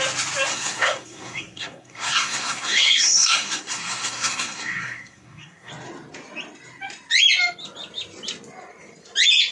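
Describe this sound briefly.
Indian ringneck parakeets.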